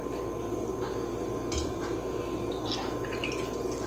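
Water squeezed out of a soaked lentil fritter, pressed between the palms, dripping back into a steel bowl of water. Faint, with a few soft drips and squelches.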